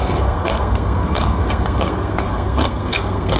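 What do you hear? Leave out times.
Close-miked chewing of a mouthful of crunchy sesame seeds with passion fruit: many sharp, irregular crackles and crunches, with a metal spoon scraping and clinking in a glass bowl. A low steady hum sits underneath.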